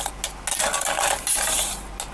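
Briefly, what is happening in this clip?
A plastic drinking straw being moved around in a cup of drink, giving repeated sharp clinks and rattles with short rustling stretches, picked up close by a clip-on lavalier microphone.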